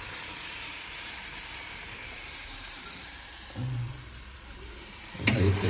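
Yippee noodles cooking in a kadai on a gas stove, with a steady sizzling hiss as a metal spatula stirs them. A sharp knock comes near the end.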